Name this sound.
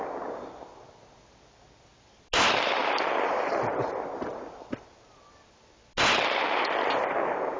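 handgun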